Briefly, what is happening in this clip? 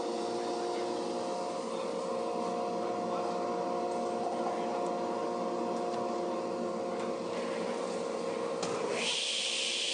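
Holytek D405M Plus sliding panel saw running with a steady multi-tone machine hum.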